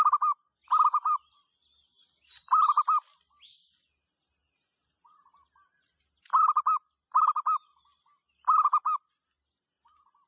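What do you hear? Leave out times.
Zebra dove (perkutut) cooing: a rapid run of short coo notes.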